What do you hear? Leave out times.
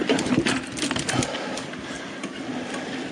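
Mountain bike rolling down a dirt forest trail: tyre noise with a steady hum under it, and scattered rattles and clicks from the bike over bumps.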